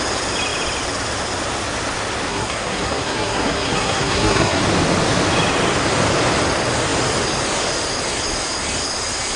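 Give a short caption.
Open-air shoreline ambience.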